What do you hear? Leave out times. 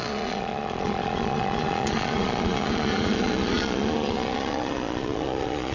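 Chainsaw on a chainsaw mill running at full throttle as it finishes the cut through the log.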